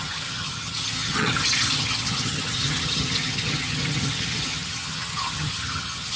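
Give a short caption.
Water running from a sink tap in a steady stream, with a few louder splashes.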